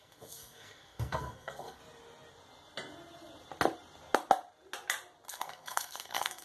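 Thin plastic bag crinkling as it is handled inside a clear plastic food tub. A few sharp knocks come first, then dense crinkling from about halfway on.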